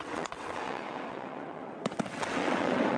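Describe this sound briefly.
Aerial fireworks bursting overhead.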